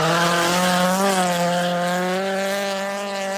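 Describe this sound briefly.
Car drifting around a skidpad: the engine is held at high revs while the spinning rear tyres squeal and smoke.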